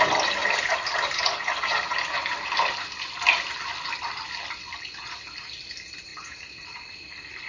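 Goat milk pouring in a slow, thin stream from a glass jar into a metal pot of milk: a faint trickle and splash that fades away over the first half, with a small splash about three seconds in.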